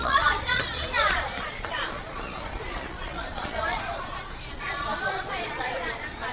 Zhongzheng Rd., Hengshan Township - walking in the Street
Shopping Street, tourist, Many students
Hsinchu County, Taiwan, 17 January 2017